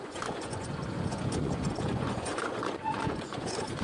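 Motorbike jolting over a rough, stony dirt trail: irregular knocks and rattles with tyres crunching on gravel.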